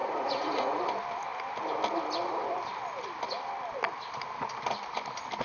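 Ride noise from a rented 250 W hub-motor electric bicycle: a wavering whine that bends up and down in pitch, with scattered rattling clicks and one sharp knock about four seconds in.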